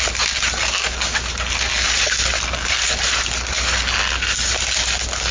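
Two inflated 160 latex modelling balloons squeaking and rubbing against each other as they are twisted together into bubbles and pinch twists, a dense run of squeaks and crackles.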